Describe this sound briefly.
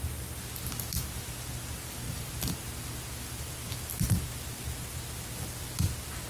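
Baby Sulcata tortoise biting and tearing at curly kale.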